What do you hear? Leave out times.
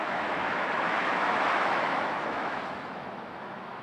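Freeway traffic.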